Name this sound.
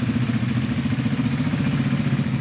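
motorcycle engine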